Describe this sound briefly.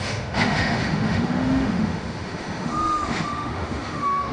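Peterbilt 320 refuse truck with an Amrep automated side-loader arm working a curbside pickup: the diesel engine revs up and down in pitch several times as the hydraulic arm lifts and dumps a recycling cart. Sharp clanks and thuds of the cart knocking against the hopper come in between.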